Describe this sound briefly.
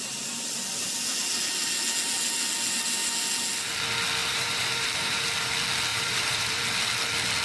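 Right-hand cone of a Sturmey-Archer C30 internal gear hub being spun down the axle thread by a rotating cone-driving tool.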